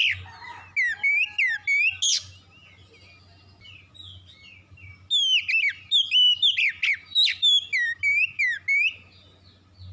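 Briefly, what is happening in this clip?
Oriental magpie-robin (kacer) singing.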